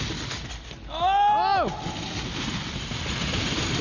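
Rattling rumble of a homemade scooter fitted with over a hundred cheap scooter wheels on two long axles, rolled up a wooden ramp. About a second in, a person lets out a short yell that rises and falls in pitch, the loudest sound here.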